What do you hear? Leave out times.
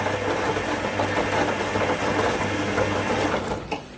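Zanussi ZWF 1621 W front-loading washing machine during a rinse.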